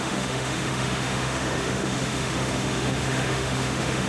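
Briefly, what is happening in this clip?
AgustaWestland AW101 Merlin helicopter running close by: a steady low rotor thrum under a constant high turbine whine.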